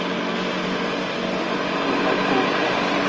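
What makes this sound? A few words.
engine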